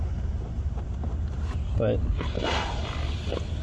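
Steam iron held over carpet: a click, then a short hiss of steam about two and a half seconds in, over a low steady rumble.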